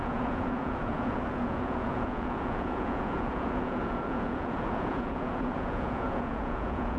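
Mexico City Metro train running, heard from inside the car: a steady rumble with a low hum running through it.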